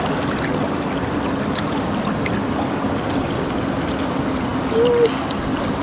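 Steady rush of river water flowing, with a few faint splashes from a salmon being handled in a landing net in the shallows.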